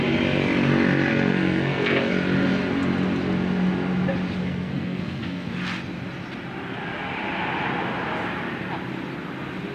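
An engine running steadily, with a sharp click about one and a half seconds in and another about five and a half seconds in.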